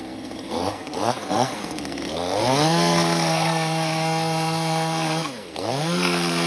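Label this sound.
chainsaw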